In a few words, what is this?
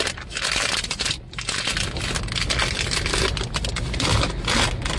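candy wrapper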